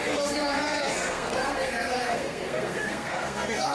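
Indistinct chatter of several people talking at once, with no clear words.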